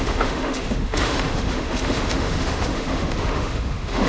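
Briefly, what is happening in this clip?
Giant Trance mountain bike rolling fast down a dirt and gravel trail: tyre noise with a steady run of clicks and rattles from the bike over the bumps, and wind buffeting the handlebar camera's microphone.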